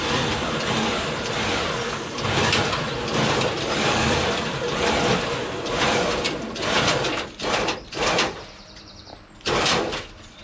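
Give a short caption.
Recovery truck's winch hauling a small car up the tilted flatbed, running in several long pulls with short stops between them.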